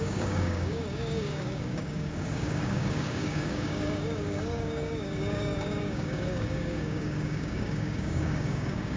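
Truck engine and road noise heard from inside the cab while driving, steady throughout, with a wavering voice-like tone over it at times.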